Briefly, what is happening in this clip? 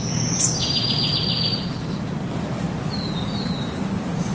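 Birds chirping.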